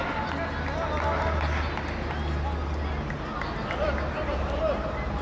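Shouted voices of players and spectators calling across a football pitch, none of them close, with a few sharp clicks and a steady low rumble underneath.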